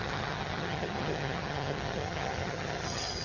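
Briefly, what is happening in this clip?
Five-car KiHa E120 and KiHa 110 diesel multiple unit pulling away and accelerating past.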